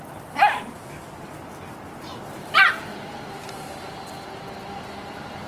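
A dog playing, giving two short, high-pitched barks about two seconds apart.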